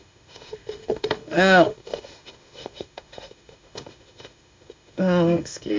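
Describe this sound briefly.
Light clicks and small scrapes of cardboard oracle cards being handled and set upright on a table.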